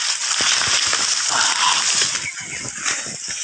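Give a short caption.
Tall dry grass rustling, with many sharp crackles, as someone walks through it, the stems swishing against the microphone and crunching underfoot.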